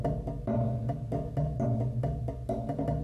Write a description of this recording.
The recording was performed at a monastery built at the end of the majestic agiofarago gorge. Inside there is a huge door made out of steel, kind of like a prison cell door, that makes a tremendous sound. I used it as a percussive instrument to make this recording. The recorder was placed on the door.